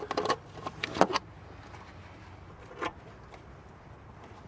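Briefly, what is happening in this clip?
Plastic funnel and filler cap being handled at the power steering reservoir.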